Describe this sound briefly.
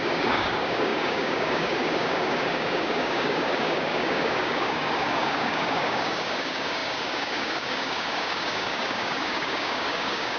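Steady rush of flowing water, an even hiss without breaks.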